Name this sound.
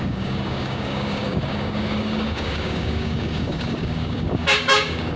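vehicle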